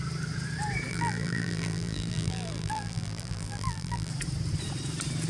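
Short, high chirping animal calls, each briefly rising and falling in pitch, repeated irregularly over a steady low hum.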